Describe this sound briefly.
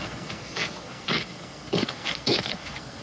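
Footsteps.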